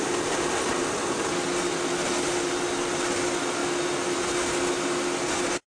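JR East 185 series electric train standing at a platform, its onboard equipment giving a steady hum over an even rushing noise. The sound cuts out for a split second near the end.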